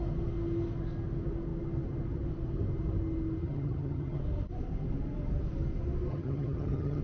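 Tram running along its track: a steady low rumble with an electric motor whine that sinks slightly, then climbs again in the second half.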